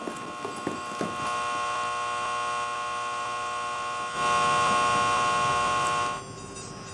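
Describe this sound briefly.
A steady electrical hum with many overtones.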